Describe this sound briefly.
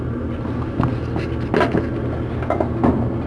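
Handling noise of small hardware: sharp clicks and knocks from alligator clips on a small lithium battery and a handheld media player being handled and its buttons pressed.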